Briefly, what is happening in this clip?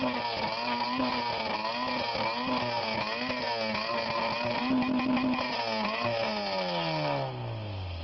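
Car exhausts revved hard for a loudness measurement.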